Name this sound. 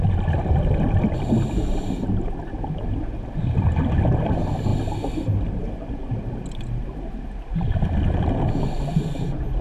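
scuba regulator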